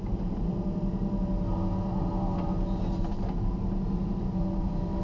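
John Deere 200LC excavator's diesel engine running steadily under working load, heard from inside the cab, as the boom and tiltrotator bucket dig and lift.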